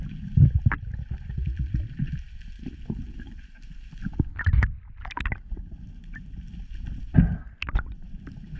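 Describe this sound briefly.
Underwater sound picked up by a diver's camera: a steady low water rumble and gurgling.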